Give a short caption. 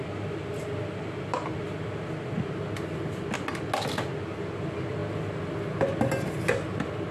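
Kitchen handling: a metal cooking pot and dishes knocking and clattering on the counter, over a steady low hum.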